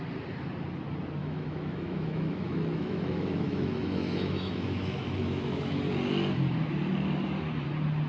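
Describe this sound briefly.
Street traffic.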